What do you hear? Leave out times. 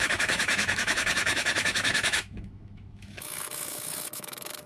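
Sandpaper rubbed by hand over a metal VP bicycle pedal cage plate in quick back-and-forth strokes.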